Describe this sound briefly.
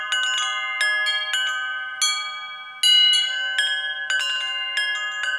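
Chimes ringing: many overlapping high, bell-like tones that ring on and fade.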